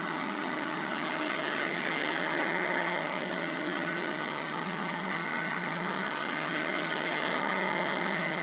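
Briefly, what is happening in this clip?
Simplicity Freedom Sand Machine F3700 upright vacuum running on carpet.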